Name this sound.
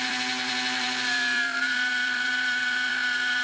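CNC mill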